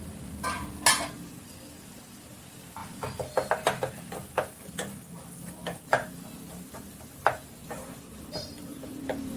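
A black slotted spatula stirring and scraping a thick tomato masala in a nonstick frying pan, with irregular clicks and taps against the pan over a soft, steady sizzle. The clicks come thickest from about two and a half seconds in until near the end. The tomatoes have cooked down soft.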